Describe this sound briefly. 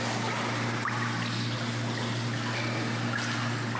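Pool water lapping and splashing softly as a pit bull puppy paddles across, over a steady low hum.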